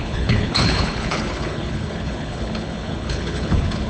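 A few sharp knocks and clanks, the loudest about three quarters of a second in, over a steady low hum.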